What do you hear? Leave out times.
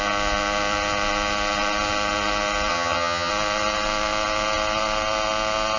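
Motorized bicycle's YD100 engine running steadily while cruising, a droning note with many overtones.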